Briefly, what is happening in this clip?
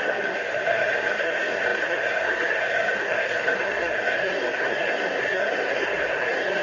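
Steady engine-like drone of a 1:14-scale radio-controlled Scania 113 truck running along the track.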